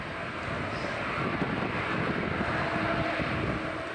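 Jet aircraft engines running, a steady rushing noise with a faint steady whine for about a second in the middle.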